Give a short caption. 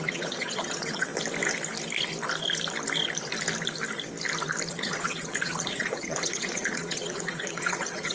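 Water trickling and splashing steadily in a small backyard bird pond.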